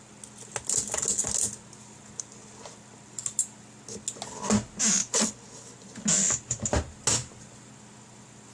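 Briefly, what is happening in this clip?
Lock pick and tension wrench working the lock cylinder of an Eyecase motorcycle top box, with quick metallic clicks and scrapes as the lock is picked open.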